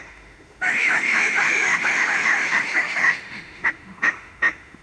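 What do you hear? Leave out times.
Mallard duck calls blown by hunters: strings of loud quacks and dense, rapid cutting chatter from several calls at once.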